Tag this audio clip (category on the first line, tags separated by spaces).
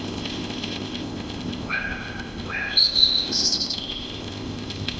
Soundscapes > Nature
sound-installation field-recording modified-soundscape Dendrophone raspberry-pi soundscape natural-soundscape artistic-intervention phenological-recording alice-holt-forest weather-data data-to-sound nature